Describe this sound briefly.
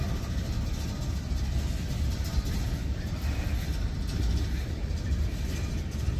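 Freight cars of a Norfolk Southern manifest train rolling past: a steady heavy rumble of steel wheels on rail.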